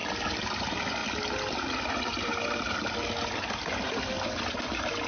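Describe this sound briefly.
Water gushing steadily from a garden hose and splashing into a plastic basin that is already full of water.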